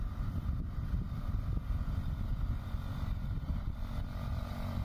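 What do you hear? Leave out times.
Petrol-engine backpack power sprayer running steadily while spraying.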